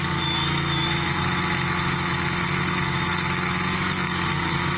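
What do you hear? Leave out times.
Quadcopter's electric motors and propellers whirring steadily, heard up close from a camera mounted on the airframe. The pitch wavers slightly up and down as the motors change speed.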